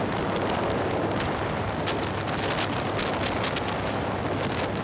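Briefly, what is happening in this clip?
Wind rushing over the microphone of a motorcycle at highway speed, a steady loud noise with the engine's low hum underneath.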